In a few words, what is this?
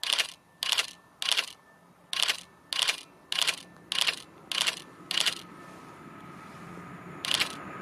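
train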